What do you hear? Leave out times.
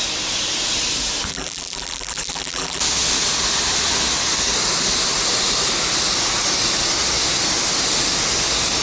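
High-pressure wash lance at a self-service car wash spraying water in a steady hiss.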